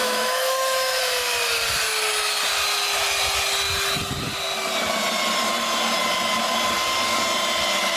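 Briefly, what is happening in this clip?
Warrior 7-amp 3 x 21 inch variable-speed belt sander running steadily while sanding deck boards, a continuous motor whine.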